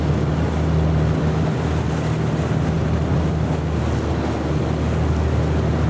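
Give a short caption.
Long-tail boat's engine running steadily at cruising speed, a loud drone with a low hum, over the rush of water past the boat.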